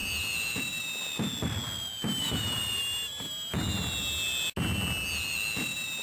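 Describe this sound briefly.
Sharp bangs at uneven intervals under several high whistling tones that slide slowly down in pitch, a fireworks-like sound.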